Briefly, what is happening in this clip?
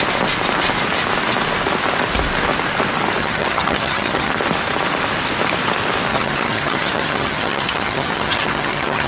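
Heavy rain falling steadily: an even hiss of rain with many sharp ticks of single drops striking close by.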